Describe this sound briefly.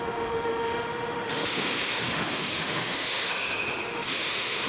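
Automated seeding line running: the roller conveyor carrying plastic cassette trays and the seeding machine dropping seed into them, giving a steady mechanical rattle and hiss.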